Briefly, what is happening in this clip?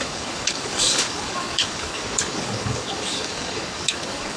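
Close-up eating sounds: wet chewing clicks and lip smacks at irregular intervals as a mouthful of rice and pickle is chewed, with fingers working the rice.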